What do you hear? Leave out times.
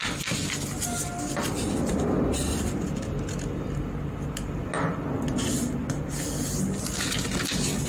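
A sheet of paper rustling and rubbing as it is folded and creased flat by hand, with a handful of sharp crisp snaps.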